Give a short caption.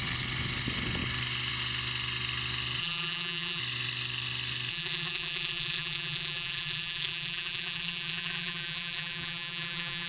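Avid Flyer ultralight's Rotax 532 two-stroke twin engine and propeller running steadily at low taxi power, its pitch drifting slightly up and down.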